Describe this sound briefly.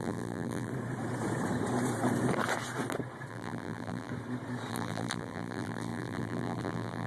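Boat engine running steadily at idle, a low hum under a rush of wind and water noise.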